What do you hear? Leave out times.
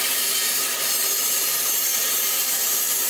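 Band saw running and cutting through thick wooden blocks: a steady rasp of the blade in the wood over the hum of the machine.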